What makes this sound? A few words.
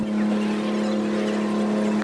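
boat engine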